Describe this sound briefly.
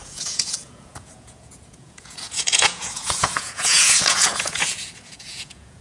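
A diary's cover being opened and its paper pages turned by hand: rustling of paper with sharp crackles, in two bouts.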